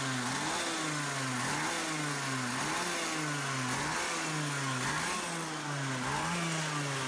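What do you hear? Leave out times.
OK-Junior kart's 125 cc two-stroke engine warming up with the kart on a stand.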